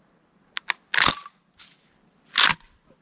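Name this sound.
shotgun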